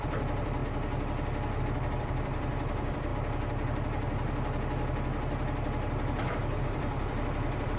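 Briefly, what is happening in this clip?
Lorry diesel engine idling steadily while the truck-mounted crane's boom is worked.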